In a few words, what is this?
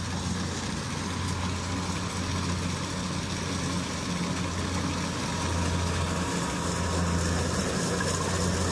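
combine harvester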